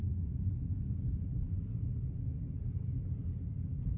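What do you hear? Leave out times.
Car driving, heard from inside the cabin: a steady low rumble of engine and tyre noise.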